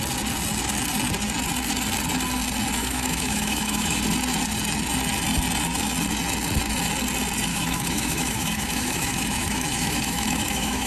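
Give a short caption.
Stick-welding arc of a 5/32-inch 6010 electrode burning steadily as the rod is dragged along the joint, a constant hissing arc noise over a steady low hum.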